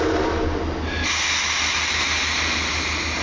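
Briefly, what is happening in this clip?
Steam locomotive 49671 (JNR Class 9600) moving forward under compressed air instead of steam.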